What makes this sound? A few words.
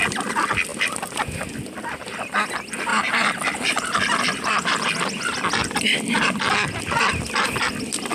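duck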